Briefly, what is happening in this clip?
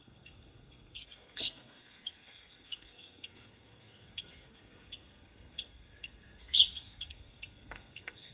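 Lovebirds giving short, shrill chirps.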